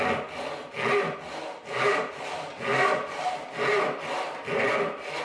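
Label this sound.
hand saw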